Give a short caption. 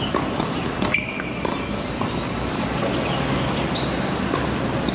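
Tennis balls struck by rackets and bouncing on the court.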